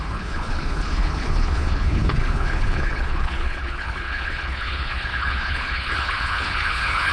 erkrath-hochdahl, hochdahlerstr, bahngleise
passierender zug an deutschlands steilstem streckenanstieg, mittgas
- soundmap nrw
project: social ambiences/ listen to the people - in & outdoor nearfield recordings